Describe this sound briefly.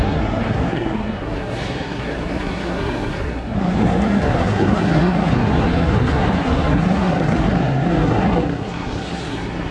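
Go-kart being driven hard around a track, heard from a camera on the kart.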